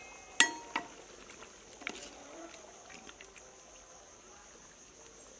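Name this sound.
steel tumblers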